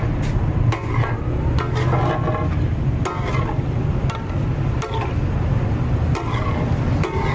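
Two metal spatulas clacking and scraping on a large flat tawa griddle at irregular strikes, about once or twice a second, as liver and gizzard pieces are stirred and fried down in yogurt, with frying sizzle over a steady low rumble.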